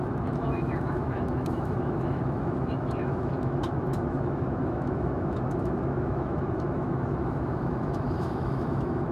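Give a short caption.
Steady airliner cabin noise in flight: the drone of the wing-mounted turbofan engines and rush of airflow, heard from a window seat. Faint voices of other passengers come and go beneath it.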